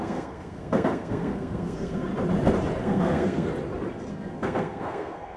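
Kyoto Municipal Subway 20 series train running between stations, heard inside the car: a steady rumble of wheels and motors with a couple of sharp knocks as the wheels cross rail joints, one about a second in and one near the end.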